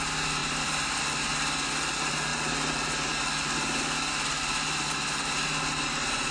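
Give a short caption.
Juki sewing machine running steadily without pause while quilting, its needle stitching through the quilt layers with a constant mechanical hum.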